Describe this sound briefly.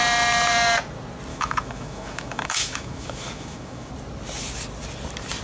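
Olympus Trip AF 51 compact 35mm film camera being loaded: scattered clicks and taps of the back door and the film being handled.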